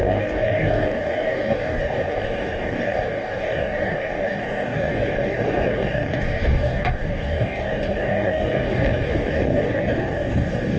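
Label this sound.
underwater ambience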